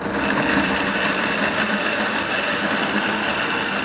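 Electric mixer grinder switched on and running at full speed, its motor giving a steady whine as it grinds tomatoes, green chillies and ginger to a fine paste in the steel jar.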